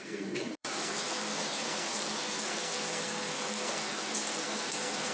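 Water running steadily from a tap into a sink, cutting in abruptly about half a second in.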